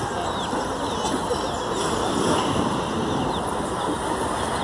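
Steady outdoor rushing noise with small birds giving faint, short, high chirps now and then.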